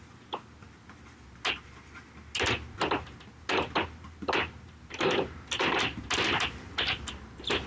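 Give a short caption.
A series of about a dozen faint, irregular knocks and clicks from painting supplies being handled and set down.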